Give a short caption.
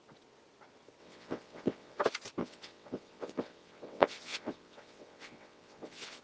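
Wooden rolling pin rolling out a sheet of puff pastry on parchment paper: scattered soft knocks and papery crinkles.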